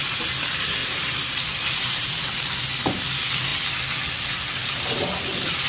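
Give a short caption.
Fried chicken pieces sizzling in oil in a non-stick pan as a spatula stirs them with curry leaves: the dry sauté stage of chicken 65, with the pieces turning crisp. A steady high hiss.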